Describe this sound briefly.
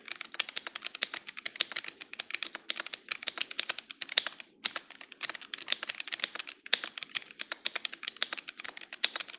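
Fast, continuous typing on a mechanical keyboard with Gateron Yellow linear switches, thick PBT Cherry-profile keycaps and a stacked acrylic case.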